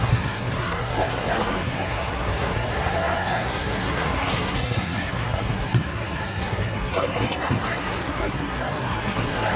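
Gym ambience: many voices chattering at once with basketballs bouncing on a hardwood court, a few sharp knocks standing out.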